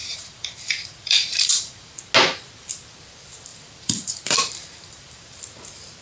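Brass pipe fittings handled and unscrewed by hand: light scraping of the parts at first, then several sharp metallic clinks and knocks, the loudest about one and a half, two and a half and four and a half seconds in.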